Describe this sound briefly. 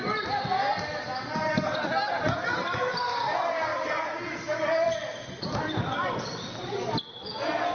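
Basketball being dribbled and bounced on a gym floor during live play, with shouting voices from players and spectators echoing in a large gymnasium.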